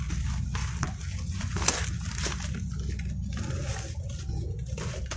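Dry reed stalks crackling and rustling as they are pushed aside and trodden on, with a sharper snap about two seconds in.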